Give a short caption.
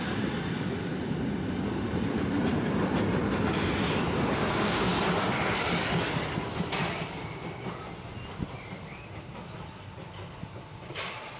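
Old passenger coaches rolling slowly past on the rails as a steam locomotive pushes them back, wheels running over the rail joints.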